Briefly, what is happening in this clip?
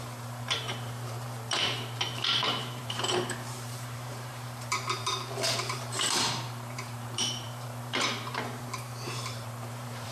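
Scattered metallic clinks and scrapes of steel tools and a long installation rod against an engine block while a bushing is worked into a balancer shaft bore.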